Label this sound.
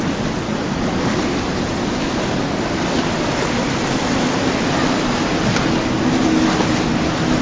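waves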